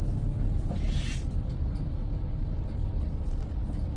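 Steady low rumble of a moving double-decker bus, its engine and road noise heard from inside on the upper deck, with a brief hiss about a second in.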